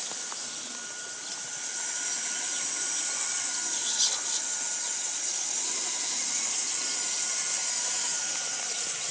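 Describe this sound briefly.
Electric drive of a radio-controlled Tatra 148 dump truck model running, a steady motor-and-gearbox whine over a high hiss.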